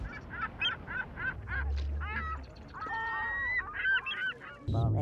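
Gulls calling: a run of short, evenly repeated yelps, then a few longer drawn-out calls. About four and a half seconds in, the hum of a busy street crowd comes in.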